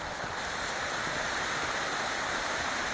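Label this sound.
creek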